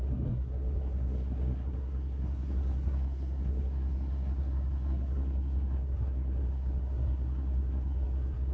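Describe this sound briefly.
A 1966 Chevrolet pickup truck's engine running on the road, heard from its open bed.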